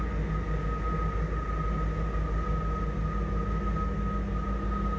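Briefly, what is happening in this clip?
Steady, loud industrial machinery drone with a constant high-pitched whine running through it: the mixed running noise of the ship's generator plant and the container-terminal machinery working below.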